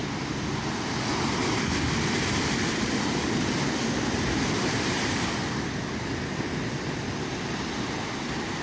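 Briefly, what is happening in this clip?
Sea waves breaking and washing over shoreline rocks.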